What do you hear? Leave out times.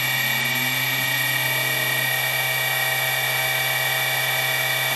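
CNC milling machine cutting a brass electrode with an end mill: a steady spindle whine, with the axis motors gliding up and down in pitch as the cutter follows the curved toolpath.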